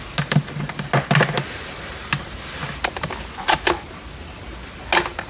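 Sharp plastic clicks and knocks of a white plastic mosquito-trap lamp being handled and its bottom catch basket pulled off the body, in irregular clusters with the loudest about one and a half seconds in and again about five seconds in.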